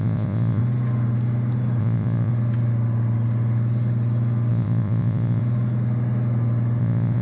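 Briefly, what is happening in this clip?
International tractor engine running at a steady, even drone under load while pulling a chisel plow with 16-inch sweeps through sod, heard close up from the tractor.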